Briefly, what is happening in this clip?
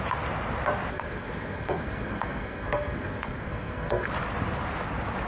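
Table tennis rally.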